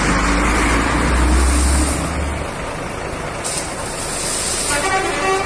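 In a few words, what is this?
vehicle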